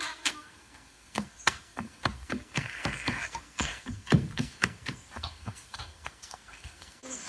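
Footsteps on wooden boardwalk planks: a small child walking, then running, the steps coming about two or three a second.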